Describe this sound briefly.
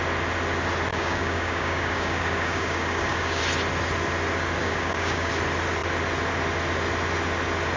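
Compressed air hissing steadily from a hand-held blow-gun nozzle as it blasts dust off a machine deck, over the steady drone of a large engine or compressor running.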